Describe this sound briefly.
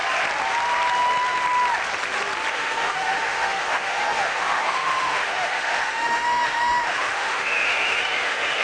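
A large audience applauding steadily, with cheering and shouting voices rising above the clapping.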